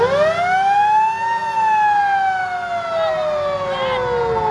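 An old fire truck's siren winds up fast to a high wail in the first second and a half, then slowly winds back down, falling in pitch.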